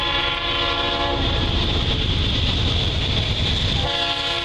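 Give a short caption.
Norfolk Southern freight train's locomotive horn blowing for a grade crossing.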